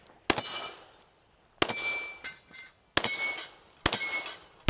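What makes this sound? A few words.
gunshots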